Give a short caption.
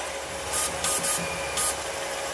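FLSun Super Racer delta 3D printer running a print: a steady hum from its fans and motors with a constant whining tone, broken by several short high-pitched hisses as the print head moves.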